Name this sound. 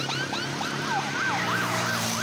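siren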